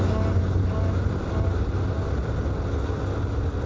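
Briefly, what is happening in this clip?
Kawasaki Ninja 400's parallel-twin engine running steadily under way, with wind noise over the microphone.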